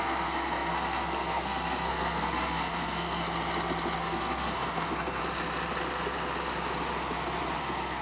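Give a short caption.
Caterpillar D6 crawler dozer's diesel engine running under load as it pushes a pile of dirt and brush.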